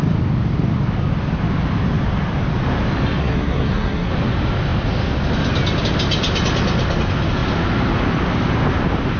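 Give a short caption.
Steady low rumble of motor vehicles.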